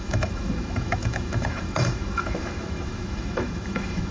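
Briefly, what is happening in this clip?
Computer keyboard being typed on, a quick run of light key clicks.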